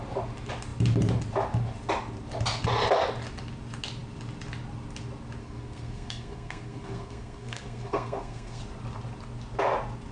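A sheet of paper being folded and creased by hand on a tabletop: scattered rustles and taps, loudest about half a second in and again about two and a half seconds in, over a steady low hum.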